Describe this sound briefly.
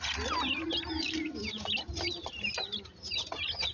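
Francolin chicks peeping constantly with many short, high chirps while they feed, with scattered sharp clicks as their bills peck at dry soil and a few lower, softer calls mixed in.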